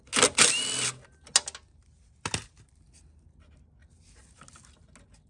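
DeWalt 20V cordless driver spins a socket in one short burst of under a second, backing out a carburetor mounting bolt on a small mower engine. A few sharp metal clicks follow as the carburetor is handled, then faint rustling.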